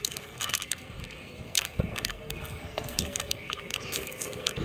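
Footsteps and a dog's claws ticking and scuffing on a concrete sidewalk as the dog is walked on a leash, in irregular light clicks, with a faint steady hum behind.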